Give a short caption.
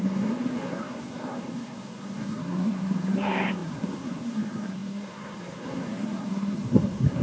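A herd of cattle mooing and bawling without a break, many low calls overlapping one another. A few brief knocks stand out.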